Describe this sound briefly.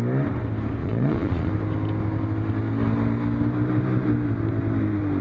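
Snowmobile engine running under the rider, with short rises and falls in revs as the throttle is worked along the trail.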